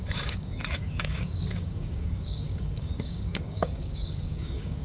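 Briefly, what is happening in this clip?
Forest ambience: birds calling, one repeating a short high note over and over, above a steady low rumble, with scattered faint clicks.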